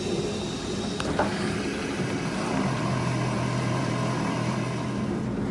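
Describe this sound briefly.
Fisher & Paykel DishDrawer dishwasher running its pre-wash rinse, a steady hum of its pump with water moving inside.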